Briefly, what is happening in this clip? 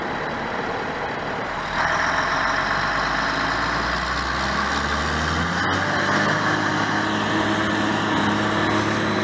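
Heavy diesel engines of tree-removal equipment running steadily.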